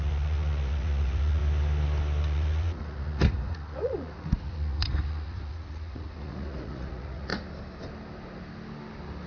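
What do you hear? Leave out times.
A steady low mechanical hum.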